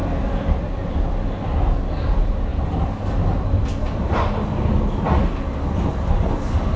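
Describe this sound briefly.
A Bybanen light-rail tram (Stadler Variobahn) passing close by on the next track, a steady low rumble with a string of irregular knocks and clacks from its wheels on the rails and switches, heard from inside a standing tram.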